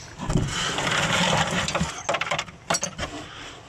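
A hand rummaging through debris in a catch box, rustling netting and loose bits, with a quick run of sharp clinks a little past two seconds in as spent balls and fragments knock together.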